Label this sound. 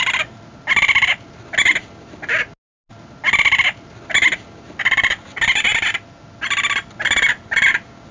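raccoon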